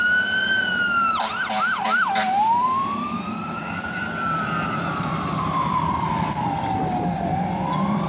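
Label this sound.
siren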